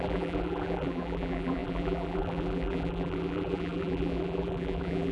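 Sendai Subway Namboku Line 1000 series train running, heard from inside the car: a steady, loud rumble of wheels on rail with a steady hum from the running gear.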